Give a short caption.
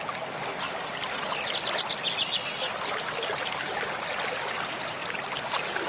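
Water running steadily over rock in a shallow stream cascade.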